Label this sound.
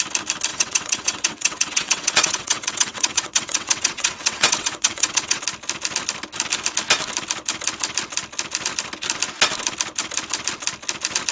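typewriter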